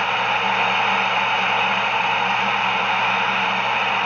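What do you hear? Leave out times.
Midland 77-285 CB radio's speaker hissing with steady receiver static, with a faint low hum underneath, no voice on the channel.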